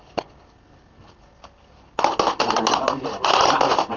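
Close handling noise: a single click, then about two seconds of rapid clicking and scraping near the end, from hands working at the ceiling while fitting a small plastic security camera.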